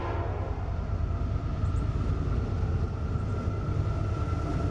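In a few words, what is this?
freight train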